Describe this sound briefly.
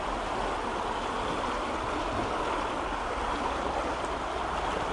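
Fast-flowing floodwater rushing steadily along a river that has burst over a footpath, a constant even wash of moving water.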